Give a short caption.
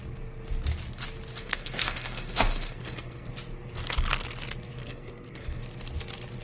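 Trading cards and their foil pack wrappers being handled: crinkling, rustling and light taps in short scattered bursts, over a faint steady low hum.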